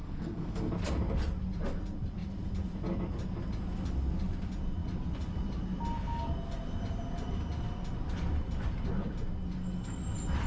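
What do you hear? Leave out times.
Siemens Combino tram running on rails, heard from the cab: a steady rumble with repeated clicks and knocks of the wheels over rail joints and points.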